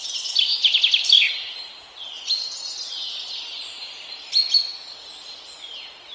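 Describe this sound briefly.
A dense chorus of birds chirping, many short downward-sweeping calls repeating over a steady hiss.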